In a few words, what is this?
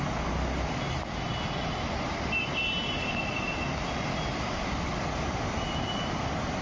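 vehicle horn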